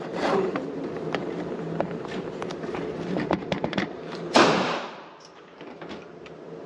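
A single gunshot with a short echoing tail about two-thirds of the way through, amid light clicks and knocks of a pistol being handled at the shooting bench.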